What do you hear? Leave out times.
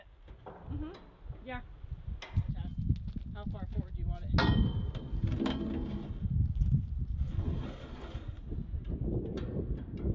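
Hi-Lift jack being worked at the corner of a steel shipping container: a run of sharp metal clicks and clanks over a steady low rumble.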